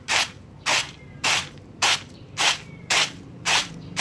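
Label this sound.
peanuts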